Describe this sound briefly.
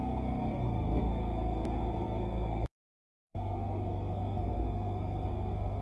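Vehicle engine running steadily at road speed with road and wind noise, picked up by the dashcam's microphone.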